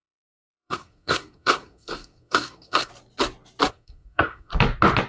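A block of cheese rubbed down a box grater: eight short rasping strokes, about two and a half a second. About four and a half seconds in, a knife chopping scallions on a cutting board takes over, with quicker knocks, each with a thud.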